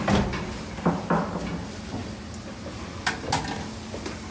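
Knocks and clunks as a clothes dryer is carried up a flight of wooden stairs: one sharp knock near the start, two close together about a second in, and two more past the three-second mark.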